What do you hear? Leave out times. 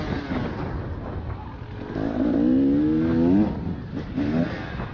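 Enduro dirt bike's engine heard from the rider's helmet, revving hard and falling off over and over as it is ridden through a muddy race track, the pitch sweeping up and down repeatedly.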